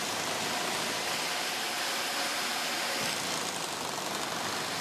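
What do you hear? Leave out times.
Strawberry washing machine running steadily: a constant, even mechanical noise from the machine's motor and rollers.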